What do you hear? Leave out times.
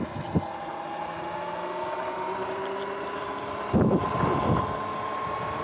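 Sur-Ron X electric dirt bike under way: the electric motor and drive whine, their pitch slowly rising and falling with speed over steady road and wind noise.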